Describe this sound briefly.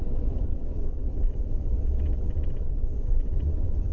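Amtrak Capitol Limited passenger train in motion, heard from aboard.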